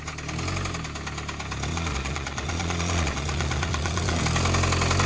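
Honda Civic's four-cylinder engine running under light throttle while the car is eased along the trailer deck, its sound slowly growing louder.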